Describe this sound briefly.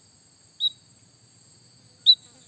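White-headed munia chirping.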